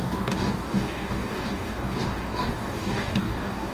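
A turned wooden table column being unscrewed by hand from its round wooden base: a few faint, scattered ticks and creaks of wood turning on wood, over a low steady hum.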